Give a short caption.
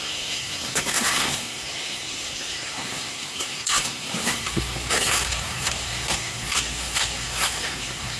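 Metal digging tool striking and scraping into hard, dry, crumbly earth.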